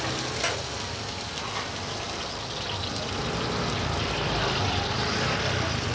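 Skewered squid tentacles sizzling as they are swirled through shallow hot oil on a flat steel griddle, a steady frying hiss with a faint low hum underneath. A brief knock sounds under half a second in.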